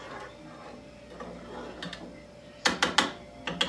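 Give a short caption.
Spoon stirring hot cocoa in a small pot on the stove.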